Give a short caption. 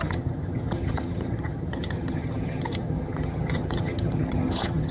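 Crayola Model Magic foam clay being kneaded and squeezed in the hand, giving scattered faint crackles and clicks over a low steady hum.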